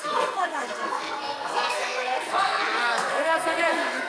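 Several children's voices shouting and calling out over one another, high-pitched and unintelligible, louder in the second half.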